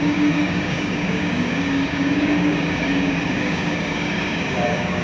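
Steady background noise in a room: an even hiss with a faint low hum, no distinct event.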